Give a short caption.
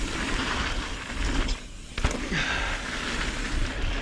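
Mountain bike rolling steadily along a packed dirt-and-gravel trail: continuous tyre noise with wind rumbling on the action camera's microphone, and a few short rattles from bumps.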